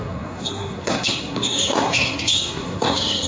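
Tennis rally on a hard court: about three sharp racket strikes on the ball, roughly a second apart, with short high-pitched squeaks in between.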